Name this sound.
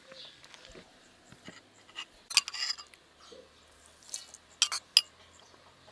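food mixing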